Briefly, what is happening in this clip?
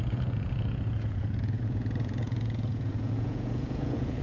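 Four-wheeler (ATV) engine running steadily under way, heard from the rider's seat as a low, even drone.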